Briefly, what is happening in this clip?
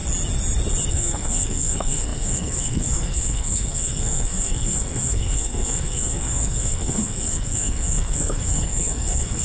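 Chorus of night insects: a steady, high-pitched, rapidly pulsing trill that runs on without a break.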